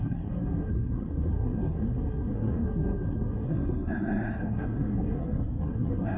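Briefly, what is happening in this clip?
Wind buffeting the microphone over open water.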